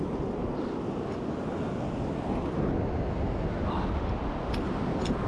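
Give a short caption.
Wind buffeting the microphone over the steady wash of surf breaking on a sandy beach.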